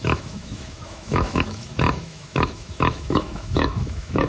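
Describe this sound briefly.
Pigs grunting and squealing close by, mixed with the knocks of plastic buckets being pulled apart and tossed aside.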